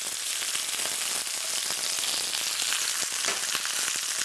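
Lamb rib chops searing in hot garlic olive oil in a frying pan: a steady sizzle with many small crackling pops.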